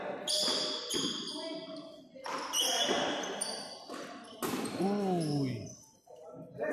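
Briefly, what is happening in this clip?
Frontón ball being struck by hand and smacking off the concrete front wall again and again during a rally, the sharp hits ringing in the large court hall.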